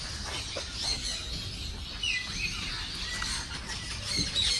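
Aviary birds chirping: many short, high chirps from several birds, overlapping throughout.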